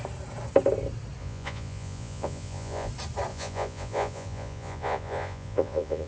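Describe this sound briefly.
Knife cutting stingray wing flesh on a plastic cutting board: irregular runs of small taps, clicks and scrapes.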